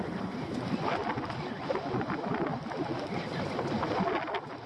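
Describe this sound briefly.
Wind buffeting the microphone over water lapping against a small open boat.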